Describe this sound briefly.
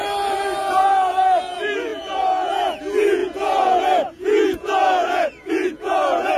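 A crowd of supporters chanting the opposition leader's name together.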